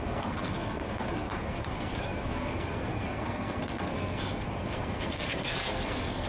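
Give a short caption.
Small knife paring shavings from a birch-wood cup: a run of short, irregular scraping cuts, one now and then sharper than the rest, over a steady low background noise.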